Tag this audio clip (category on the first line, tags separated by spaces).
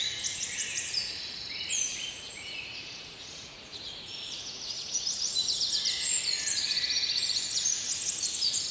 Soundscapes > Nature
birdsong field-recording forest background peaceful natural ambience soundscape nature rural calm birds European-forest outdoor Poland ambient atmosphere environmental wild